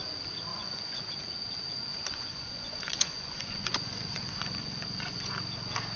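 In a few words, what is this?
insect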